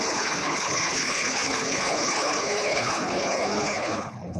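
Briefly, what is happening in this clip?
Box Chevy's engine revving hard while its rear tyres spin in a burnout.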